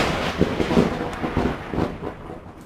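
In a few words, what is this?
thunder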